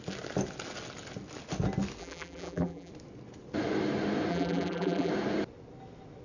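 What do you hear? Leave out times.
Cubes of butter dropped and shuffled into a glass bowl of chocolate pieces.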